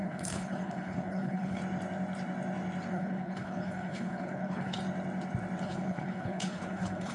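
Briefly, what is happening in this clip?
A person eating by hand, with faint chewing and a few soft, scattered mouth clicks over a steady low hum.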